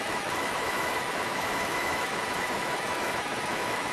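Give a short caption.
Steady drone of an aircraft's engines heard from inside the aircraft: an even rushing noise with a steady high whine running through it.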